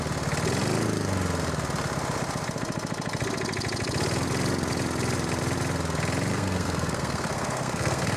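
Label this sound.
lawn mower engine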